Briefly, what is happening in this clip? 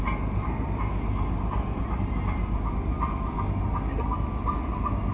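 Steady low rumble of a multi-deck river cruise ship's engines as the ship pulls away from the quay.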